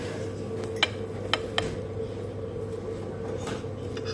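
Metal fork clinking against an aluminium foil tray while scooping baked pasta: three sharp clicks between about one and two seconds in, and a fainter one near the end, over a steady low hum.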